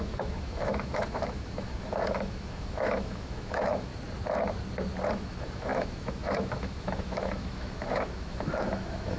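Hand wrench being worked on a fuel-line fitting of a 1967 Zetor tractor, with about fourteen short clicking strokes roughly one every two-thirds of a second, as the fitting is tightened to stop a fuel leak.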